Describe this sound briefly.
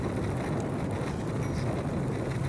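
Steady rush of wind over an onboard camera microphone with road bike tyre and road noise while riding at speed. A few brief high tones break in now and then.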